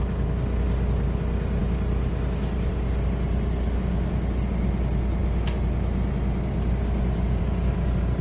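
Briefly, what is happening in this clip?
A steady low machine drone, like a shop ventilation fan or compressor, running without change.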